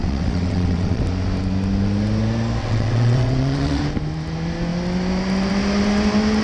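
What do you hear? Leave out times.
Kawasaki Ninja H2's supercharged inline-four engine running at steady cruising revs.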